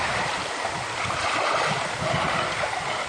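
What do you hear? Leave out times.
Gentle water sloshing and splashing in the shallows as dogs wade and swim.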